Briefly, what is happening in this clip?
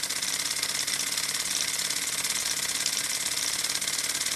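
Halo Liney five-cylinder radial live steam model engine running at a steady speed, driving its spinning propeller: an even, unbroken mechanical running sound with no change in pace.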